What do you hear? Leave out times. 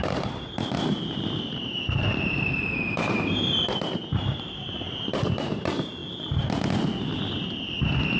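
Fireworks display: aerial shells bursting in a rapid, irregular series of bangs, with a string of overlapping whistles that each slide slowly down in pitch.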